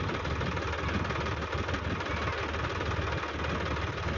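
Diesel engine idling steadily, with no revving.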